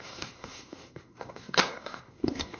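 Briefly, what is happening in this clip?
Folded sheets of paper being handled and flexed: scattered short rustles and crinkles with a few light knocks on the table.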